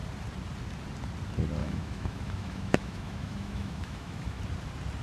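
Steady rain pattering on a river's surface and on an umbrella overhead, with one sharp tick about three seconds in.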